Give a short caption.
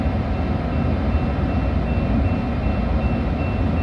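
Metra commuter train standing at the platform with its doors closed: a steady low rumble from the train's engine and equipment, with a faint steady high whine over it.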